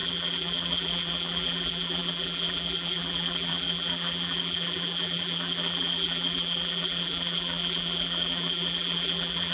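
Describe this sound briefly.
CNC vertical machining centre spindle running with a steady high whine over a low hum.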